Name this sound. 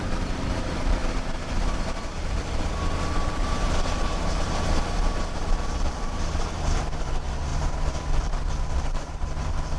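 tractor engine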